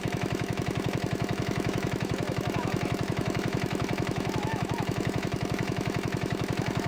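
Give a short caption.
Small engine running steadily with a fast, even chug and no change in speed. It drives the pump that draws water out of the pond through the hose laid across the mud.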